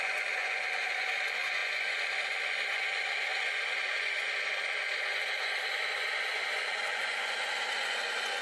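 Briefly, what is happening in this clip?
Radio-controlled scale model 966 wheel loader running: a steady mechanical whir from its motors and drive.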